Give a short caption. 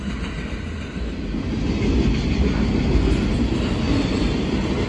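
Intermodal freight cars of a BNSF train rolling past.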